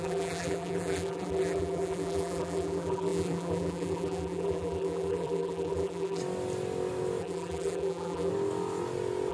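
Battery-powered knapsack sprayer's pump motor running with a steady hum while spraying, over a faint rustle of foliage. A brief low thump near the end.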